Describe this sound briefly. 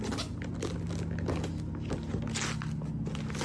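Gift wrapping paper being handled and ripped open, with sharp crackling and tearing.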